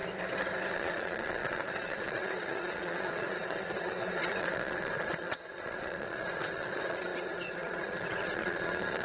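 Metal flatbed store trolley rolling over a concrete floor, its casters and wire-mesh deck rattling steadily close to the microphone, with a short knock and a brief lull about five and a half seconds in.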